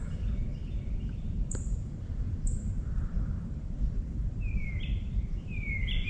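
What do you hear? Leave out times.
Songbirds singing.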